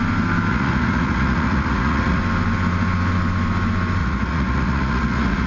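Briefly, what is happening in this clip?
Engine of a small ski-equipped light aircraft running steadily in low flight.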